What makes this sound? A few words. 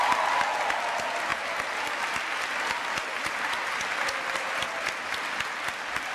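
audience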